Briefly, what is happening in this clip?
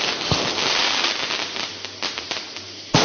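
Aerial fireworks display.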